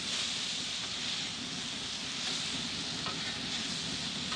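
Beef strips, green peppers and onions sizzling on a hot steel flat-top griddle as a metal spatula tosses and scrapes them across the surface. A steady low rumble runs underneath.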